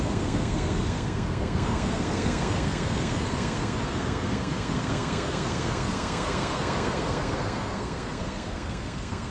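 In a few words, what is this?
ocean surf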